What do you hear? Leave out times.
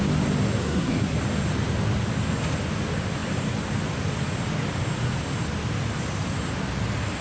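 Airplane flying over.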